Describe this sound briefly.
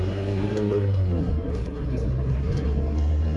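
A vehicle's diesel engine, heard from inside the cab, pulling away and accelerating. Its pitch rises and drops back several times as it shifts up through the gears, over a steady road rumble.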